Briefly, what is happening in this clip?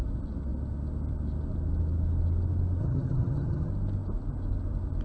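BMW M240i's turbocharged inline-six heard from inside the cabin over tyre and road rumble, running at a steady cruise.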